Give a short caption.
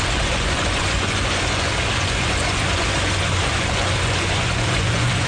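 Water of a pondless waterfall spilling over stacked stone ledges.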